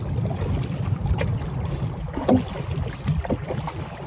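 Kayak paddling: a few short splashes as the paddle blades dip and pull through the water, the loudest about two and a half seconds in, over a steady low rumble.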